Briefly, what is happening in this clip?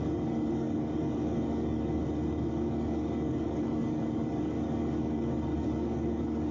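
Cabin noise of a Boeing 737-700 in flight, heard from a window seat over the wing: the CFM56-7B turbofan engines and airflow making a steady drone with several held humming tones, unchanging throughout.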